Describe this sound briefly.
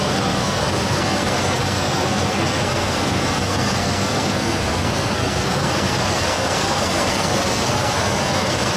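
Cessna 208 Caravan's PT6 turboprop engine and propeller droning steadily, heard inside the cockpit with air rushing past during the landing approach.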